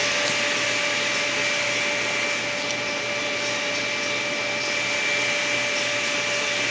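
An electric blower running steadily: a constant rush of air with a few fixed whining tones that do not change.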